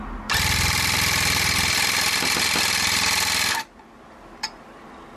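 Electric tufting gun, the one ordered from America, running in one burst of about three seconds as it punches yarn into the backing cloth: a loud, fast, even buzz of the needle mechanism that starts about half a second in and cuts off suddenly.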